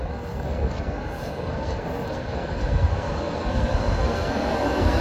Soundscapes > Urban
A tram passing the recorder in a roundabout. The sound of the tram and sound of steps on a sidewalk can be heard. Recorded on a Samsung Galaxy A54 5G. The recording was made during a windy and rainy afternoon in Tampere.